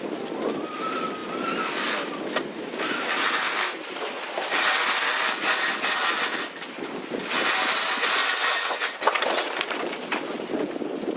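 Sheet winch on a sailing yacht being cranked by hand, giving several bursts of rapid ratchet clicking with short pauses between, over wind and water noise.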